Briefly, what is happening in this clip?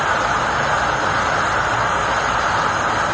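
Gas burners of a small melting furnace running at full fire: a steady, even rushing hiss as the crucible of silver ore and flux heats toward a pour.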